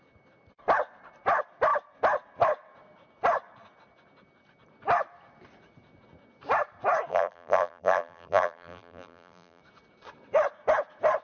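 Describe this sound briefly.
Hunting dogs barking at a wild boar they are holding at bay.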